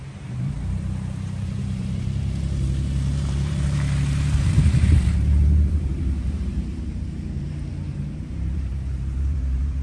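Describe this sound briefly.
A motor vehicle's engine running close by.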